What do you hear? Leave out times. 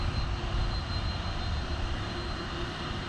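Lockheed C-5M Super Galaxy's four General Electric CF6 turbofans running steadily as the aircraft taxis, a deep rumble under a constant whine.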